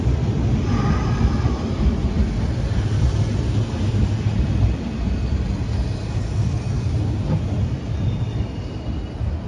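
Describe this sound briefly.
Hanshin 8000 series electric train running past.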